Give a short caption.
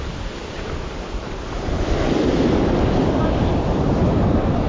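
Surf washing on the beach, with wind buffeting the microphone.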